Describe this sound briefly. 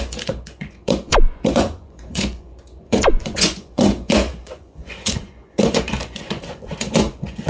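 Clear plastic magnetic building tiles clacking as they are lifted, knocked together and set down on stacks.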